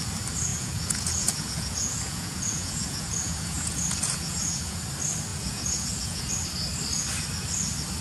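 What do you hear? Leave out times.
Insects chirping.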